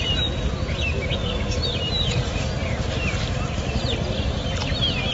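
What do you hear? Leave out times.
Small birds chirping over and over in short, falling calls, over a steady low rumble.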